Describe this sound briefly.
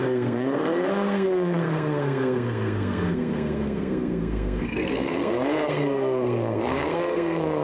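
Tuned MINI Cooper S (F56) turbocharged 2.0-litre four-cylinder with catless downpipes, revved over and over at a standstill.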